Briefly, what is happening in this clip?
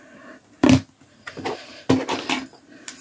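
Tissue paper rustling as items are handled and packed back into a gift box, with a few sharp knocks of objects being set down.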